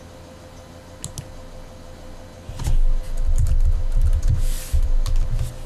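Two light clicks about a second in, then a quick run of computer keyboard typing from about three seconds in, the keystrokes thudding heavily through the desk.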